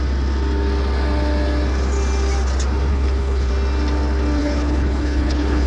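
A rice combine harvester's engine and machinery running steadily, heard from on board the machine: a constant low hum with whining tones that come and go above it.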